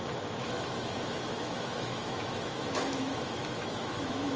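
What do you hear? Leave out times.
A large pan of chicken in gravy simmering with a steady hiss while a utensil is stirred through it.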